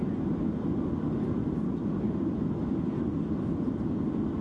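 Steady low rumble of engine and airflow noise heard inside the cabin of a Boeing 737-700 descending on approach to land with its flaps extended.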